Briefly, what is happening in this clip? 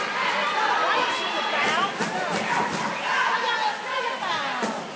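Basketball being dribbled on a hardwood gym floor.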